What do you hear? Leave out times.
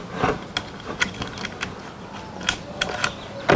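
Irregular clicks and small knocks of hard plastic as a side handle is fitted and screwed onto the nose of a rotary tool by hand.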